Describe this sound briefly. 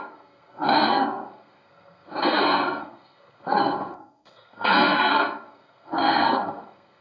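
An astronaut's slow, steady breathing in a spacesuit helmet.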